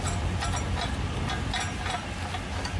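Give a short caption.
Steel parts of a metal bracket being handled.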